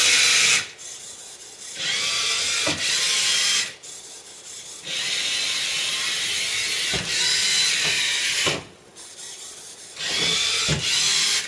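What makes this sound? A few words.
robot motor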